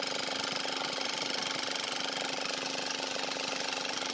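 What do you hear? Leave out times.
Large circular sawmill blade ripping lengthwise through a coconut-wood log: a loud, dense, steady cutting noise.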